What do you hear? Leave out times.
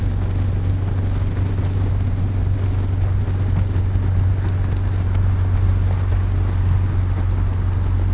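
Steady drone of a car cruising at highway speed, heard from inside the cabin: a low engine and road hum under the rush of tyre and wind noise.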